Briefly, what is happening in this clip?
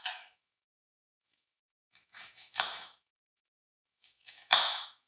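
A kitchen knife slicing strawberries on a wooden cutting board.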